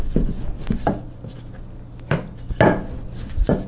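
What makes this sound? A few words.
rolling pin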